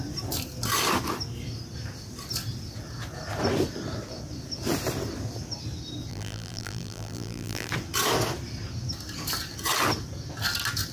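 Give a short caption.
A small metal trowel scraping into sand and tipping it into a metal basin: scattered short scrapes and crunches, about six louder ones, as sand is measured out for a cement mix.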